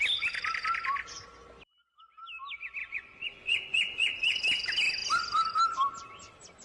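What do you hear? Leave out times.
A bird chirping in quick runs of high, gliding notes.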